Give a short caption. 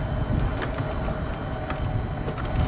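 Quickie power wheelchair driving over cracked asphalt: a steady motor whine over the low rumble of the wheels on the rough surface, with scattered small clicks and rattles from the chair.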